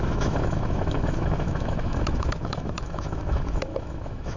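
Rumbling handling and street noise from a handheld camera carried along a concrete sidewalk. About two seconds in comes a quick run of about five sharp clicks, and one more click follows near the end.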